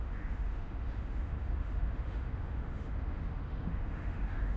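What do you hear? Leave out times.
Marker writing on a whiteboard, with faint short squeaks as the letters are drawn, over a steady low outdoor rumble.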